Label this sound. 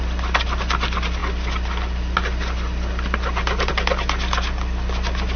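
tape runner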